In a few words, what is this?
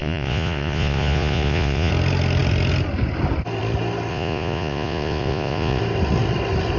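tractor engine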